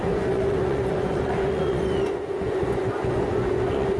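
A loud, steady mechanical hum held on one pitch, over a low rumbling noise.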